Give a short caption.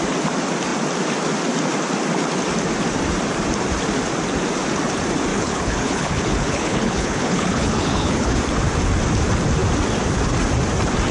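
Steady rush of water pouring over a concrete spillway.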